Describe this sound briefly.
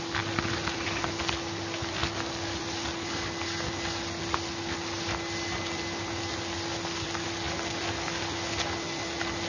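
Vacuum cleaner running steadily through a cyclone pre-filter, its nozzle sucking up fine dust and grit, which crackles and ticks up the tube.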